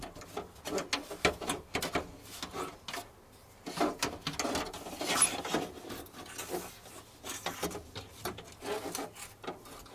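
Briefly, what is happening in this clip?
Metal and plastic clattering, knocking and scraping as a replacement window regulator and motor assembly is worked into a Nissan Frontier's steel door shell by hand.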